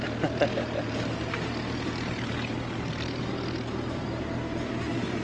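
A motor running steadily, an even low hum.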